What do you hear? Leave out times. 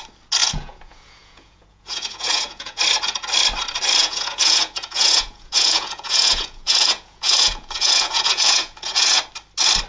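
Spring pole lathe turning a jacaranda plate.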